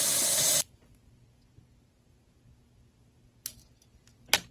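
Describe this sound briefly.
Black and Decker 8V cordless drill running steadily as it spins copper wire into a coil.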